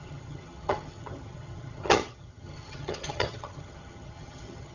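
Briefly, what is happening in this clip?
Metal clicks and knocks from a TH400 transmission clutch drum being lifted, turned and set back onto its support shaft.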